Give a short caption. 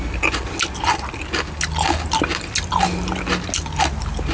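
Close-miked eating: a person chewing and biting mouthfuls of whipped cream and fresh berries, with dense wet mouth clicks and small crunches.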